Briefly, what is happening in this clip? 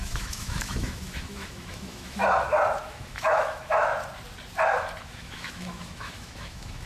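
American Bully puppies barking in short, sharp barks during play.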